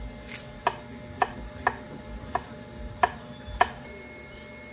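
A kitchen knife slicing cucumber on a wooden cutting board: about seven sharp chops at an uneven pace, roughly one every half second.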